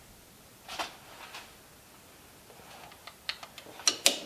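Small metal clicks and taps as a ladle knocks against a metal jig mold held over a lead melting pot while molten lead is poured into the cavities one at a time. There is one sharp click about a second in, then a quickening run of taps near the end.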